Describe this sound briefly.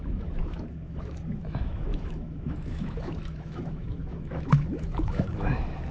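Steady low hum of a boat's idling motor with small splashes and knocks.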